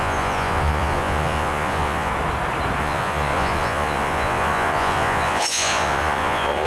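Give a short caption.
A golf club striking a ball off the tee.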